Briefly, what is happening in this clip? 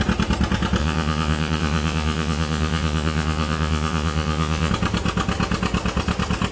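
Antique farm tractor engine running steadily with a rapid, even firing beat and no big changes in pitch.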